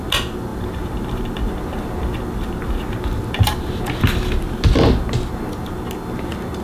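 Scattered small clicks and taps of a metal laptop drive tray, SSD and screwdriver being handled. There is a sharp click about half a second in and a heavier knock about five seconds in.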